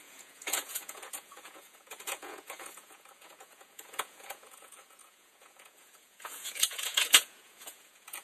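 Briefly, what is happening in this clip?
Irregular light clicking and tapping of a new steel brake line being handled and fitted under the car.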